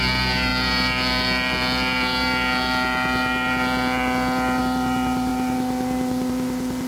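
Final distorted electric guitar chord of a lo-fi 4-track punk demo ringing out and slowly fading, with one low note holding steady under it.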